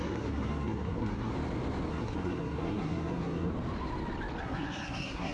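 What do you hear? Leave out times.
Racing vehicle engines running without a break, their pitch wavering slowly up and down, with short high-pitched squeals in several clusters.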